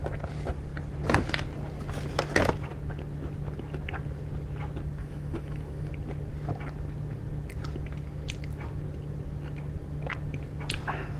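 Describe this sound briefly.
Close-miked chewing of the last bite of a vanilla custard puff: soft wet mouth sounds and many small clicks.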